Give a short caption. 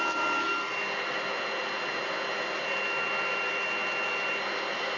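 Workshop dust extractor running steadily together with a wood lathe turning at reduced speed, an even rushing noise with a steady whine, while abrasive is held to the spinning wooden bowl.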